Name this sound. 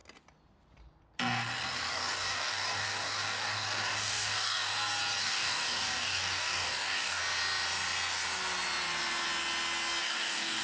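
circular saw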